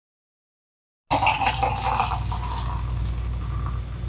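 Beer being poured into a pint glass, starting suddenly about a second in, loudest at first and then settling into a steadier fill.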